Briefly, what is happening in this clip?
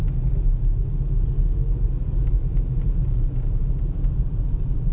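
Steady low traffic rumble heard from inside a car's cabin, the car moving slowly in a dense crowd of motorcycles.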